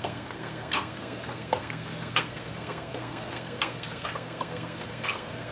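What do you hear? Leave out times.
Swamp eel being stir-fried in a wok over high heat.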